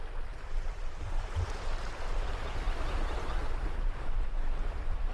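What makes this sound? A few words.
ocean waves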